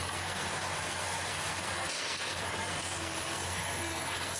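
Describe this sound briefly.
Liebherr R 960 crawler excavator's diesel engine running steadily under load as its hydraulics work the arm and bucket while digging, a constant low engine drone.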